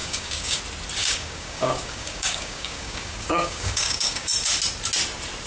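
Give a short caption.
Irregular light metallic clicks and taps of parts and hand tools being handled on a Nissan VQ35DE V6 engine during teardown.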